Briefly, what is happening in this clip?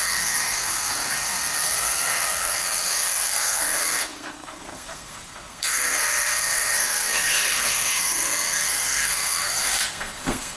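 Electric pet grooming clipper buzzing steadily as it trims a cocker spaniel's fur.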